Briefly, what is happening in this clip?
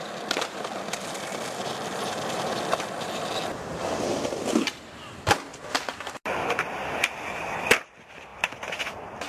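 Skateboard wheels rolling on concrete.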